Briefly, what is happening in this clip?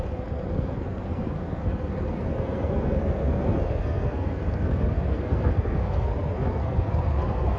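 Vehicle driving on a dirt road: steady engine and tyre rumble.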